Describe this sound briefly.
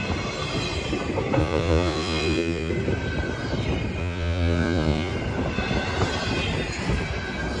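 Loaded double-stack intermodal well cars rolling past at close range: a steady rumble and rattle of steel wheels on rail, swelling and easing as cars go by, with faint high-pitched wheel squeal running through it.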